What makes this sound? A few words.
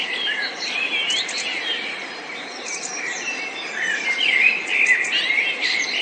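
birds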